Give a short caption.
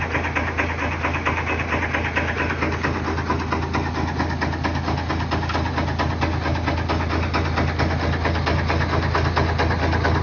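Tractor engine running steadily under load, driving a Kadıoğlu tractor-mounted walnut tree shaker, with a fast, even rattle from the shaking mechanism.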